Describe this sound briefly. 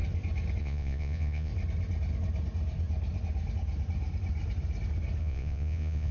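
Car engines idling close by: a steady, loud, low rumble with no revving, and faint voices in the background.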